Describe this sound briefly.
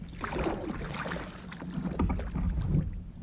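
Kayak paddle strokes: a double-bladed paddle dipping and splashing in the water in several uneven strokes.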